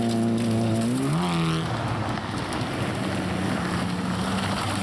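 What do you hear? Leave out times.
Rally car engine running hard through a gravel corner.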